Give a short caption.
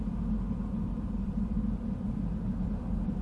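Motorhome's engine and road noise heard from inside the cab, a low rumble that fades gradually as it slows along the highway shoulder to a stop.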